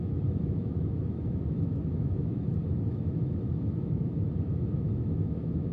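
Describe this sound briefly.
Steady cabin noise of an Airbus A319-100 during its descent: a constant low drone of engines and airflow, with a few faint steady tones above it.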